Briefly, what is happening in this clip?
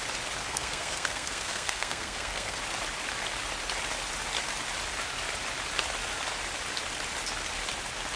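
Steady rain falling, a dense even hiss with scattered sharper individual drop ticks.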